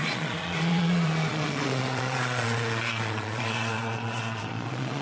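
Go-kart engines running on a track. The nearest kart's engine holds a steady note, then drops in pitch about a second in, while other karts' engines rise and fall fainter above it.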